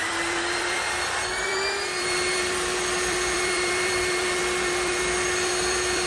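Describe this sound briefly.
Electric air pump switching on and inflating an air mattress.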